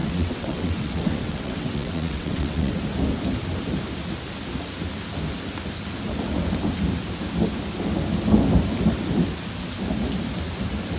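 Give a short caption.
Steady rain falling through trees with rolling thunder.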